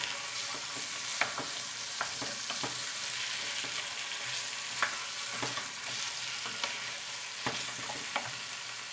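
Chicken drumsticks and tomato paste sizzling in a stainless steel pot, with a steady hiss. A wooden spoon stirring them clicks against the pot about once a second.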